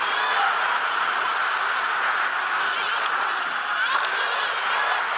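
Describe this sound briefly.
Sur-Ron Light Bee electric dirt bike ridden along a dirt trail: a steady whine from its electric motor and drivetrain mixed with wind and gravel noise.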